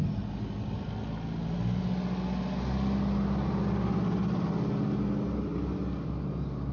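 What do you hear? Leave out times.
Kubota M59 backhoe loader's diesel engine running.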